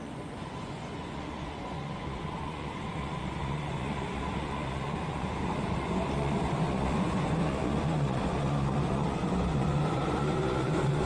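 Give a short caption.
JR Kyushu 815 series electric train pulling out of the station: its traction motors whine, rising in pitch as it accelerates past over the rumble of the wheels.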